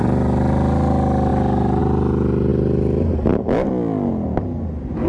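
Motorcycle engine running at a steady pitch for about three seconds, then its pitch drops and quickly climbs back up, with a few sharp clicks. After that the engine sound is quieter.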